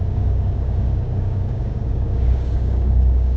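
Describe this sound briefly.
Fishing boat's inboard diesel engine running steadily under way, a low drone heard from inside the wheelhouse.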